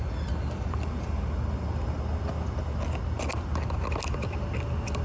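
Light plastic clicks and snaps of a small RC car's body shell and chassis being handled, with a few sharp clicks about three to four seconds in, over a steady low rumble.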